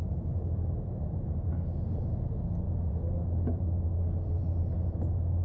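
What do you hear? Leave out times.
A steady low rumble with a few faint clicks over it.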